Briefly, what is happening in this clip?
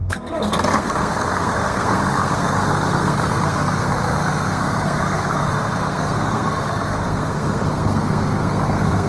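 Case IH 7120 Magnum tractor's turbocharged six-cylinder diesel idling steadily.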